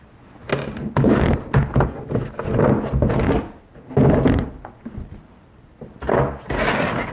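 A hard plastic tool case being handled and opened: a tap-and-die set's lid, foam layer and tray knocked and set down, with about five separate thunks and rattles of plastic and loose metal pieces.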